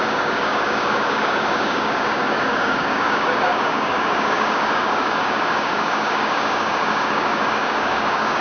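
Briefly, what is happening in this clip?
Fire pump engine running steadily under load while foam is sprayed from a hose nozzle onto a car, a continuous loud rushing noise.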